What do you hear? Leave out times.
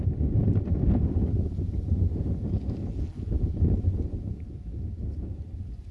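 Wind buffeting the microphone.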